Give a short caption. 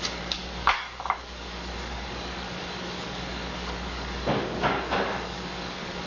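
Hands handling a veneered panel and a masking-tape roll on a wooden workbench.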